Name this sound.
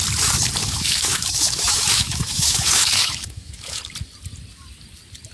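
mud sloshing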